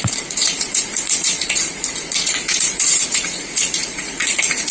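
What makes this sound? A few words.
popping mustard seeds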